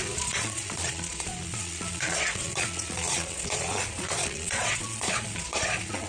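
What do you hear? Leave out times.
Minced garlic sizzling in hot canola oil in a wok, with a metal spatula scraping and clicking against the pan again and again as it is stirred.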